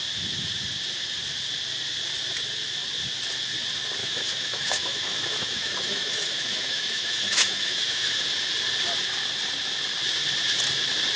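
A steady, high-pitched drone from a chorus of insects, with a few short clicks, the clearest a little past the middle.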